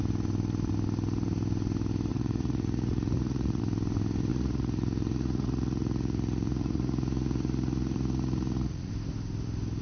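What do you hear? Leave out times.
A 2003 Suzuki Intruder 1400's V-twin engine running through Vance & Hines Classic II exhaust pipes at a steady cruise.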